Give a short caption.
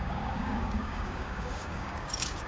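Metal carabiners and climbing gear on a harness clinking and jangling in many short, irregular taps with a brief high ring.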